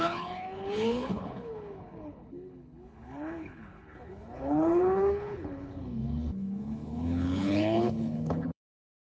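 Performance car engines revving and accelerating hard, the pitch climbing and dropping back over several pulls. The sound cuts off abruptly near the end.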